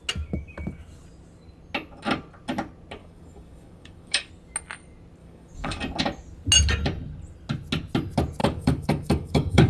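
A few scattered metallic clicks as a steel wet bolt is handled and set into the trailer's leaf-spring hanger. Past the halfway point come a quick, even run of light taps, about four a second, as a soft mallet drives the greaseable bolt through the bronze bushing.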